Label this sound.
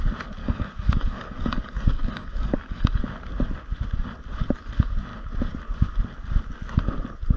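footsteps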